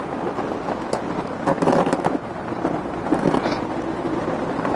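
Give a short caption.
Hands working potting soil around a succulent in a plant pot: scraping and rustling with a few sharp knocks, over steady background noise.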